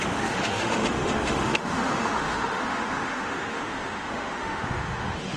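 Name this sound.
traffic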